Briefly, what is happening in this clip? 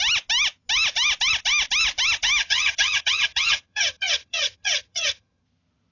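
White-browed crake calls played as a bird-lure recording.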